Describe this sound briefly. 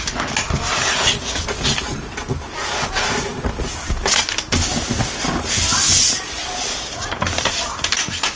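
A sheet of printed paper being folded and creased by hand: irregular rustling and crinkling, with many sharp taps and clicks as fingers press the folds against the tabletop.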